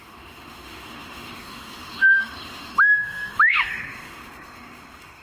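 Clear whistled notes over a faint steady outdoor hiss. A short held note comes about two seconds in; near the middle comes a longer held note that then sweeps sharply up and drops away. The sound fades in and out.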